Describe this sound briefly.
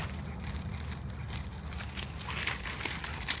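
Dry cut-cereal stubble crackling and crunching underfoot in scattered sharp crackles.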